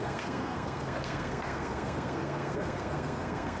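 Steady outdoor city ambience with a wash of traffic noise, and a short laugh near the end.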